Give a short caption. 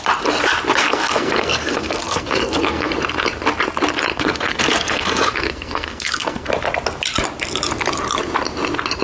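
Close-miked chewing and biting of a person eating spoonfuls of mac and cheese and crispy fried chicken nuggets, a dense, irregular run of mouth clicks and crunches.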